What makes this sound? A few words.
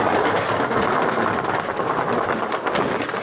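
skateboard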